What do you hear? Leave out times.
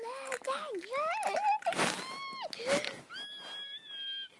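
A child's voice making wordless vocal noises.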